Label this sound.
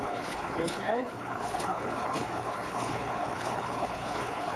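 Tesla coil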